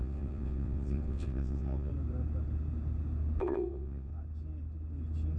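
Low, steady rumble of a car driving in town, engine and road noise heard from inside the cabin. About three and a half seconds in, a short steady tone sounds briefly.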